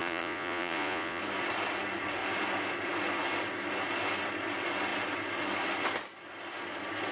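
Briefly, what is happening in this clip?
Small metal lathe running steadily while turning a cast aluminium gear blank: a steady machine hum with several held tones.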